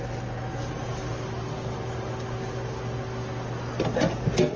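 Steady hum of restaurant kitchen equipment, then from about four seconds in a quick run of sharp clicks and crinkles from gloved hands working at the sandwich prep counter.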